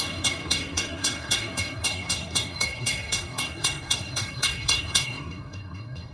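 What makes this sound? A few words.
crossing bell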